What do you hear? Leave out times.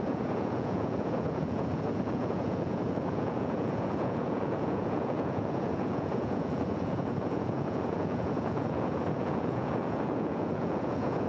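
2021 Aprilia Tuono V4 1100 motorcycle under way, its V4 engine and the rush of riding making a loud, steady, even noise.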